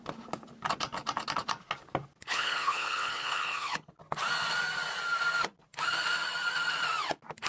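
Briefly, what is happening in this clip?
Small cordless screwdriver whirring in several short runs as it drives the screws of a rebuilt battery pack's case, with handling clicks before.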